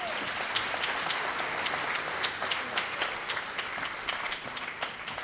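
Audience applauding, a dense run of handclaps that eases off toward the end. A single loud thump comes about five seconds in.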